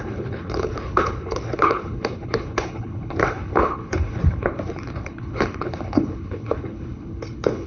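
Scissor points stabbing into a thin plastic bottle to poke holes: an irregular string of sharp plastic clicks, pops and scrapes.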